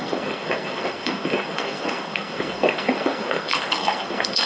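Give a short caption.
Close-miked chewing of a mouthful of soft baked fatayer pastry, with irregular wet mouth clicks and smacks.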